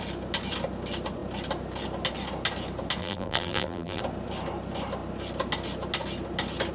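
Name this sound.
ratchet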